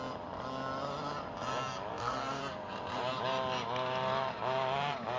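Motorbike-like engine sound revving, its pitch holding steady in short pulses at first, then rising and falling repeatedly, with a rising sweep near the end.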